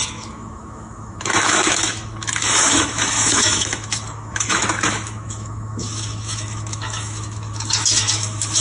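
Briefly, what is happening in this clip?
Dry spaghetti strands rustling and clattering against a stainless steel pot as they are fed in by hand, in a series of bursts over a low steady hum.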